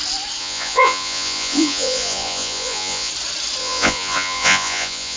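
Steady, faint, high-pitched chirring of insects such as crickets. About a second in there is a short high voice sound, and two light clicks or knocks come at around four and nearly five seconds.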